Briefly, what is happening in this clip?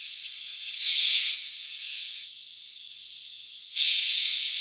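Sound decoder and speaker in a model J70 steam tram locomotive playing Wheeltappers steam sounds.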